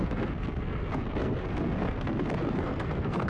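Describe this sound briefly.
Heavy wind buffeting on the phone's microphone of a moving motorcycle, with the Honda CBF1000's inline-four engine and road noise underneath.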